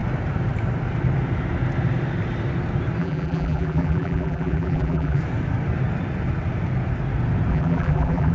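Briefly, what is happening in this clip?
Car driving at steady speed: a continuous low rumble of road and engine noise heard from inside the cabin.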